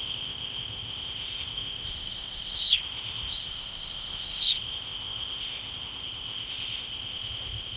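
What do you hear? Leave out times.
Steady high-pitched insect drone.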